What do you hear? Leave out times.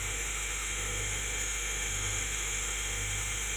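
Steady high-pitched hiss over a low hum, unchanging throughout, with no distinct snips or clicks standing out.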